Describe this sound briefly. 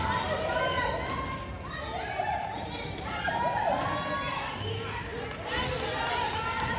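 Wheelchair basketball players' voices calling out across a gym, echoing in the hall, with a basketball bouncing on the hardwood floor.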